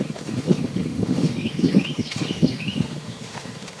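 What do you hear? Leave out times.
Footsteps on a dry lawn.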